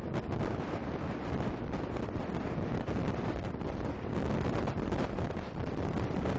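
Wind buffeting the microphone on a load riding at highway speed, a loud, fluttering rush over the low rumble of the truck and trailer on the road.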